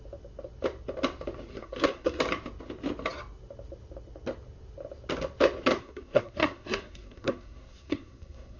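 Hard plastic parts of a Bissell PowerForce Bagless vacuum clattering and knocking as its clear dirt cup is handled and fitted onto the vacuum body: a quick run of clicks and knocks in two bursts, the second loudest, with a few more near the end.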